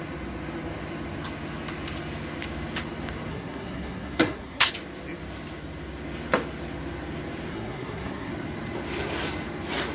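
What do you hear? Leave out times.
Metal tools and automatic transmission parts clinking and knocking against the aluminium case now and then while it is being taken apart.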